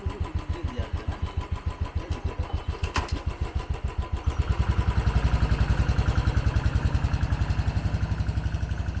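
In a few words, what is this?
motorcycle engine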